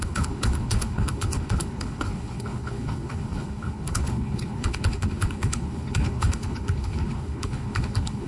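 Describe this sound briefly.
Keys of an EPSON Direct Endeavor NY40S laptop keyboard being pressed one at a time and in quick runs, each a short sharp click, with a couple of sparser pauses.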